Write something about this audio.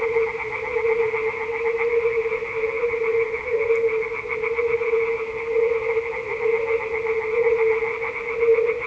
Swamp at night ambiance (pond) in Southern Bohemia (Czech Republic, Europe, Nezarka)
Croaking frogs at spring night
Captured by Zoom H6 (M-S)
Bohemia, croak, croaking, field-recording, frog, frogs, nature, night, pond, swamp